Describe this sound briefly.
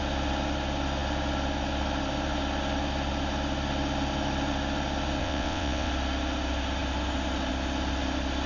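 Single-engine Cessna's piston engine and propeller droning steadily on approach to land.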